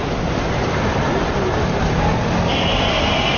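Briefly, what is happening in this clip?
Busy street traffic noise, motorcycles and auto-rickshaws going by, mixed with wind rumbling on the microphone.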